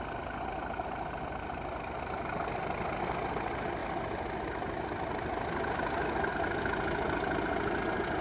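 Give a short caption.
Several diesel locomotives, led by an English Electric Class 37, thrash at full power as they haul a train away and past. The heavy engine noise grows louder.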